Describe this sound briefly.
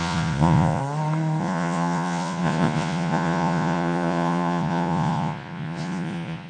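Fiat Cinquecento rally car's engine revving hard, its pitch climbing and dropping again and again through gear changes and lifts.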